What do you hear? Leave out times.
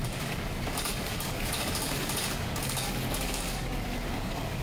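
Dennis Dart single-deck bus with a Cummins diesel and Allison automatic gearbox, heard from inside the saloon with interior rattles.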